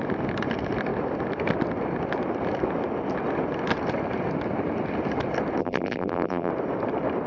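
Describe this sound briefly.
Dogsled runners scraping and hissing over packed snow at speed: a steady rushing noise with scattered sharp clicks and knocks from the moving sled.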